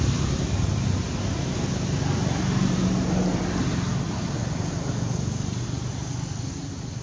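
Steady low rumble with a faint low hum, easing off slightly toward the end.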